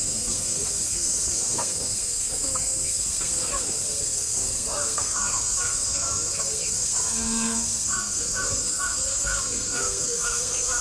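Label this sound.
bird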